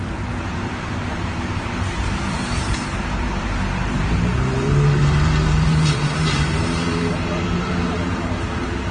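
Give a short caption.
Motor vehicle engine running.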